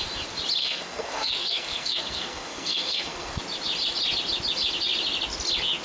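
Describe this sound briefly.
A small bird chirping over and over.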